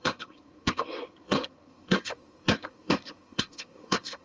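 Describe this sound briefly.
Shiny inflatable pineapple balloon, loaded with paint, dabbed repeatedly against a sketchbook page.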